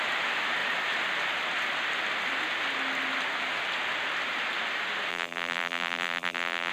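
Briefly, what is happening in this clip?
Heavy rain falling steadily on corrugated metal roofs and foliage: a dense, even hiss that slowly gets quieter.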